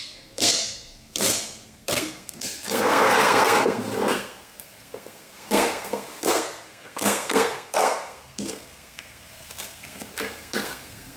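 Elmer's-glue glitter slime being pressed and kneaded by hand: a run of sticky pops and squelches, one to two a second, as fingers push in and pull free. A longer squish comes about three seconds in, and the pops thin out near the end.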